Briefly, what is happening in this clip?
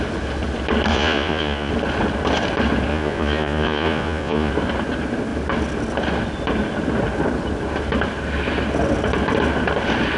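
Fireworks and firecrackers going off in many places.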